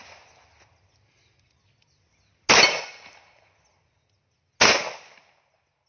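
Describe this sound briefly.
Four single shots from a .45-calibre 1911 pistol, fired slowly one at a time.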